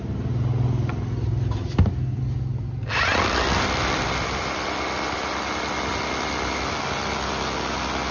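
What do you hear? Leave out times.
A Makita DHR202 18V cordless rotary hammer and a corded 220V rotary hammer hammer-drilling together into a concrete block, the cordless one with a 12 mm bit and the corded one with a 10 mm bit. A quieter motor hum comes first.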